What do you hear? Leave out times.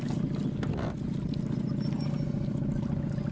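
Small outboard motor running at a steady speed, heard from aboard the inflatable boat it drives.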